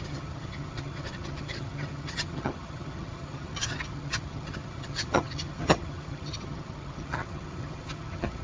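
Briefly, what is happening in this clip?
Parts of a compass plane being handled and fitted with a screwdriver on a wooden workbench: scattered light clicks and taps of metal parts, over a steady low hum.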